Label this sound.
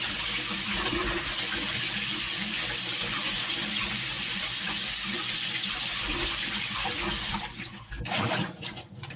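water tap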